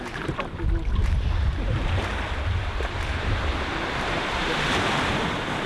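Small sea waves washing and water sloshing in the shallows, with wind buffeting the microphone in the first few seconds; the steady hiss of water swells about five seconds in.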